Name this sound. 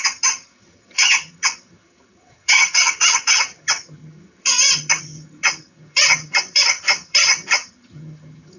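squeak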